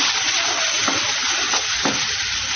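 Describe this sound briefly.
Dal and coconut paste sizzling as they hit hot oil tempered with mustard seeds and dried red chillies, the sizzle dying down steadily. A spoon stirs through it.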